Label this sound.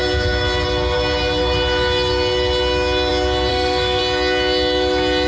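train horn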